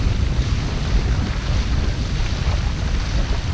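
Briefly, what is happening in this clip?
Wind buffeting the microphone in a steady, gusting low rumble, over a soft hiss of small waves washing onto a sandy shore.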